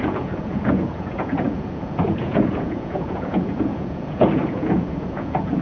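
Water lapping and splashing in quick, irregular bursts, several a second.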